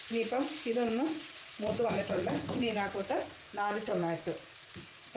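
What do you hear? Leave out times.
Chopped onions sizzling in a non-stick frying pan as a spatula stirs them.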